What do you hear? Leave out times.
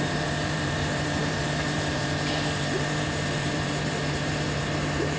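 Ski stone-grinding machine running as a cross-country ski's base is reground: a steady low hum with a high whine over a hiss.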